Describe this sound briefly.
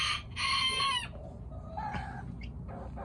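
Micro Serama bantam hen and chicks calling and clucking.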